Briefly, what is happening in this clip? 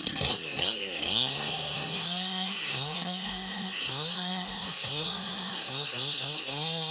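Two-stroke chainsaw running at full throttle, cutting into a tree trunk.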